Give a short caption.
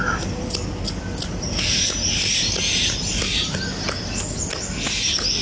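Outdoor background with a bird call and insect-like chirping over a steady low rumble, broken by scattered short clicks.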